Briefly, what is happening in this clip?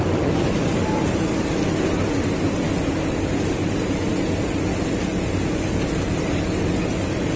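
Heavy rain pouring down steadily, with a tractor's diesel engine running underneath as a low steady hum.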